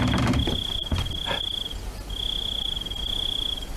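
Crickets chirping faintly in long, high, unbroken trills a second or more each, with short gaps between them; a couple of soft knocks in the first half.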